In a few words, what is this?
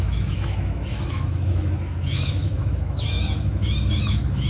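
bird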